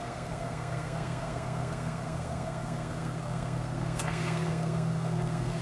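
A low steady hum that slowly grows louder.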